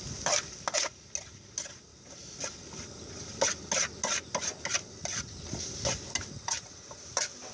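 Metal spatula scraping and clanking against a steel wok as noodles and bean sprouts are stir-fried, in irregular strokes over a steady sizzle.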